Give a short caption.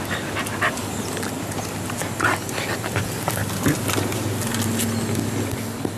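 A Shiba Inu dog panting.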